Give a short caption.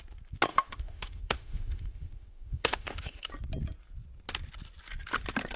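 Axe chopping and splitting old firewood rounds, the wood cracking and breaking apart. A long run of irregular sharp chops.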